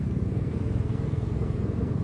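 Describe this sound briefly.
Motorcycle engine running steadily while riding slowly, heard from the rider's seat, with the hum of surrounding city traffic.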